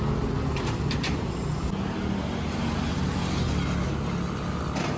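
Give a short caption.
Steady street traffic of passing cars and motorbikes.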